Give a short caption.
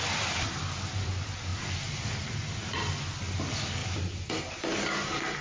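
Sugar syrup hitting hot, roasted moong dal halwa mix in a steel pan.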